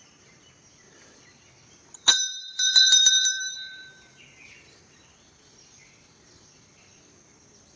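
Hanging brass temple bell rung: one strike, then about four quick strikes just after, ringing with a few clear high tones that fade within about a second and a half.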